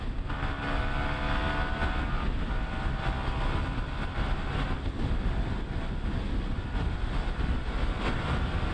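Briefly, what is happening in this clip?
Yamaha sport motorcycle under way with wind noise over the microphone.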